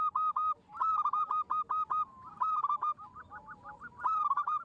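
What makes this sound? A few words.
dove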